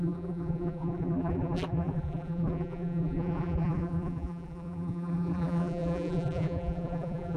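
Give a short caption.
Kymco SZ150 motorcycle engine pulling away from a stop, its pitch rising as it accelerates, with road and wind noise.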